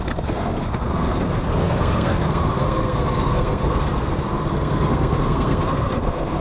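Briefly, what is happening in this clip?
Sodikart go-kart engine running under way, its pitch slowly rising and falling as the kart accelerates and slows, over a steady rush of noise.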